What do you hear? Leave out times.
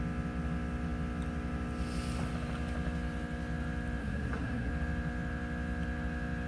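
Steady machine hum made of several fixed tones over a low rumble, from the reflow oven running while the board's solder reflows. A short sharp click comes late on.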